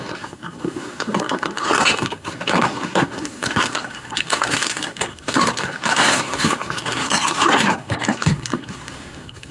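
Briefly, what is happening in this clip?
Plastic shrink wrap being torn and crinkled off a sealed trading-card hobby box, with cardboard and foil packs being handled as the box is opened.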